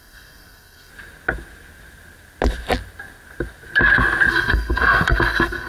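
Equipment knocking against the brick walls of a sewer: a few separate knocks, then a couple of seconds of dense clattering and scraping with one sharp knock in the middle, over a faint steady high tone.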